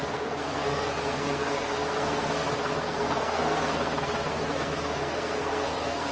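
Aircraft carrier flight deck ambience: a steady rush of wind and machinery noise with a low hum and a faint steady tone.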